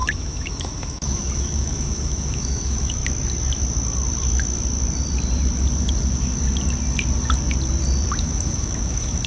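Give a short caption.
Shallow stream trickling over stones.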